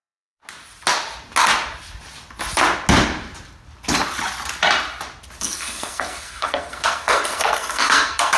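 Off-ice hockey shooting on plastic dryland tiles: a run of a dozen or so sharp, irregular clacks of stick striking puck and puck striking the target, the loudest about three seconds in.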